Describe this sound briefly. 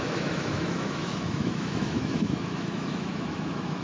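Steady low rumble of distant engine noise.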